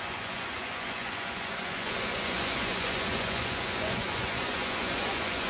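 Steady rush of a waterfall, which grows louder and brighter about one and a half seconds in.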